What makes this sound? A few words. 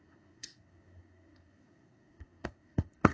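clicks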